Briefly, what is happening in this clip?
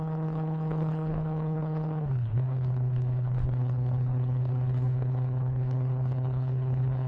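Motorcycle engine running at steady road speed.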